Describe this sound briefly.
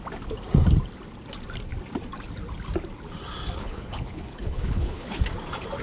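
Water sloshing and trickling in a plastic bucket as hands stir in it and lift out a small cuttlefish.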